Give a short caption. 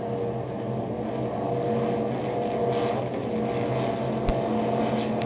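Racing offshore powerboats' engines, a steady, even drone.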